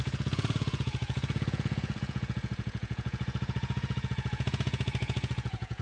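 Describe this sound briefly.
Royal Enfield Classic 350 single-cylinder engine running under way, loud and steady.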